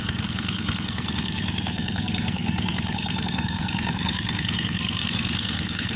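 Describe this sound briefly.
16 hp diesel engine running steadily, its exhaust beating in a fast, even rhythm.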